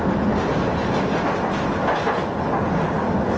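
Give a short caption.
Tram running along its track, heard from inside the car: a steady noise of wheels on the rails.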